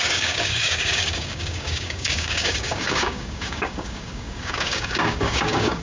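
A sheet of paper rustling and crinkling quietly as it is handled and folded by hand, with a few short sharper crackles and taps, the loudest about five seconds in.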